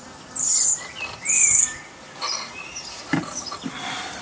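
A small songbird chirping: three short, high calls evenly spaced in the first two seconds, then fainter chirps. A single light knock comes about three seconds in.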